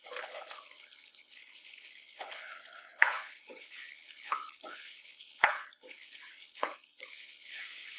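Crispy fried chicken pieces tipped into a wok of thick sauce, then stirred with a spatula: wet squelching of the sauce-coated pieces, with sharp clacks and scrapes of the spatula against the wok about once a second over a steady hiss.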